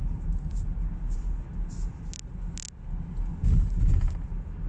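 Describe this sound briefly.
Car cabin noise while driving slowly: a steady low rumble of the engine and the tyres on the road, with a single low thump late on.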